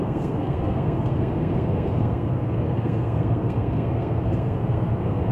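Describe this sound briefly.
Steady low rumble of a car's road and engine noise at cruising speed, heard from inside the cabin.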